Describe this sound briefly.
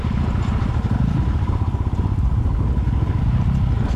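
Single-cylinder adventure motorcycle running steadily under way, with a heavy low wind rumble on the microphone.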